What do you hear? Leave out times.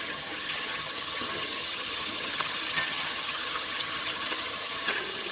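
Tomato paste frying with chopped onion and garlic in oil in a pot.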